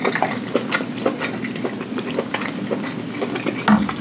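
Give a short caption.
Close-miked chewing and mouth sounds of eating king crab meat, with small clicks and crackles of the crab leg shell being picked apart by hand; a few sharper clicks stand out.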